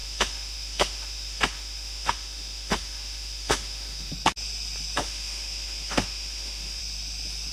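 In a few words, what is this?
wood knocking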